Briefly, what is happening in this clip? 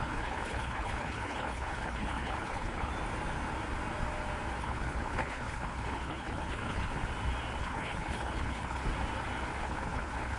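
Steady background noise with a low rumble, unchanging throughout and with no distinct events.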